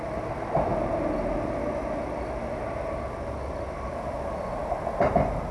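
Spinning reel being cranked through a retrieve, a steady whir, with a sharp click about half a second in and another near the end.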